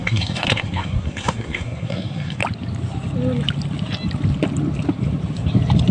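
Hands splashing and sloshing in shallow muddy water, with many short sharp splashes and squelches, over a low rumble of wind on the microphone.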